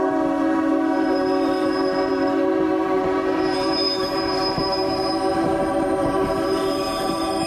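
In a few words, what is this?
train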